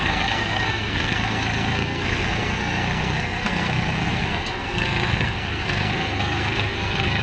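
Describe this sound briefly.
Several Swaraj diesel tractor engines running steadily as they pull a sand-laden trailer out of mud.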